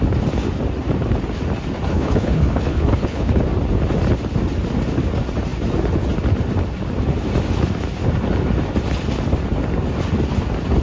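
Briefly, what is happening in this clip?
Passenger train running fast on the rails, heard from an open coach window: a loud, steady rush of wind on the microphone over the rumble of the coach wheels on the track.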